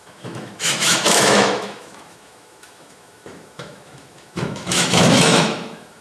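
Cordless drill driving screws into wood in two runs of about a second and a half each, a few seconds apart, with a couple of light clicks between them as the next screw is set.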